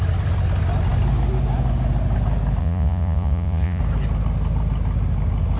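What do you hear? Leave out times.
1971 Corvette Stingray's 454 cubic-inch big-block V8 running at idle, a steady low rumble.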